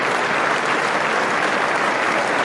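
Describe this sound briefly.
A large crowd applauding steadily, a dense and even clapping that does not let up.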